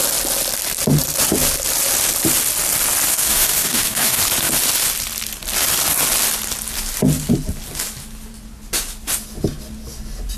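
Clear plastic wrap crinkling as it is pulled off a metal-lined tankard, with a few sharp knocks of the tankard being handled. About halfway through the crinkling stops, leaving soft clicks and rustles.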